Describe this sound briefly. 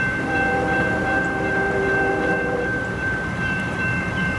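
Freight train cars rolling past with steady wheel-on-rail noise and thin wheel squeals.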